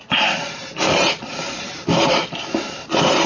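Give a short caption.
Instant ramen noodles being slurped with the mouth close to the pot.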